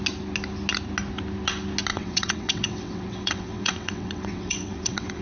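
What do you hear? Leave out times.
Metal spoon clinking and tapping against a ribbed glass bowl as spices are spooned onto raw chicken: many sharp, irregular clinks, over a steady low hum.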